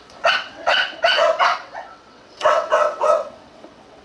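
Hmong bobtail dogs play-barking: about eight short barks in three quick runs, four, then three, then a single bark near the end.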